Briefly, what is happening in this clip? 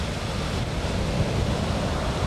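Ocean surf breaking on a beach, a steady rushing wash that swells slightly and eases, with wind buffeting the microphone.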